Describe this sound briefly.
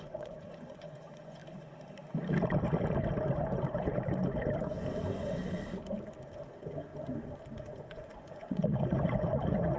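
Scuba diver's regulator breathing underwater: four breaths, each exhale a long gurgling rush of bubbles and each inhale a shorter hiss.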